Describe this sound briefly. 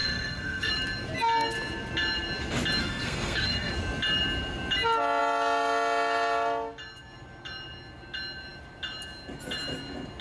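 EMD SD9 diesel locomotive with its 16-cylinder 567 engine rumbling as it works toward a grade crossing, sounding its multi-chime horn in four blasts.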